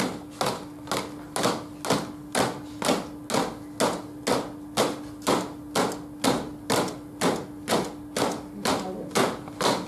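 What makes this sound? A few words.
tapping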